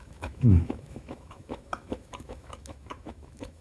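Close-up mouth sounds of someone chewing crunchy food, many quick sharp clicks, about three or four a second. A short, loud low vocal sound falling in pitch comes about two-thirds of a second in.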